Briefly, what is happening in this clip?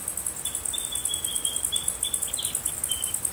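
A steady high-pitched chorus of insects, a rapid fine trill.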